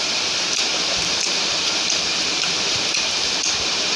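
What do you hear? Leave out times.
Eating noises from a person eating curry and paratha by hand: about a dozen short, sharp, irregular clicks, chewing and mouth smacks mixed with fingers tearing the flatbread, over a steady hiss.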